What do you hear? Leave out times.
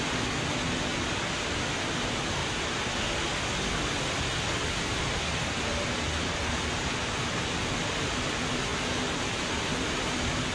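A steady, even rushing noise, with a faint low hum that comes and goes underneath.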